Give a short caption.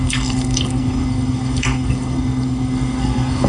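Close-up eating sounds of spicy instant noodles: wet chewing with scattered short clicks from the mouth and fork, a few of them sharper, over a steady low hum.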